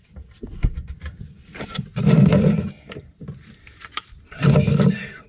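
Handling noise from plastic pipe fittings being worked by hand: two rough scraping, rubbing bursts, one about two seconds in and one near the end, with scattered light clicks and taps between them.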